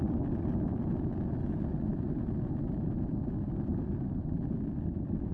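Steady low rumble picked up by a live webcam's outdoor microphone at an erupting Icelandic fissure volcano, with no separate bangs or bursts.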